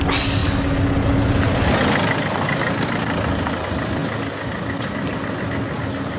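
A car running, heard from inside the cabin as it drives slowly, with a steady engine hum. The deep rumble eases about one and a half seconds in, leaving a steady hiss.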